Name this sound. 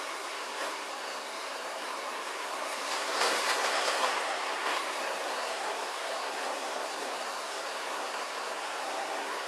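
waves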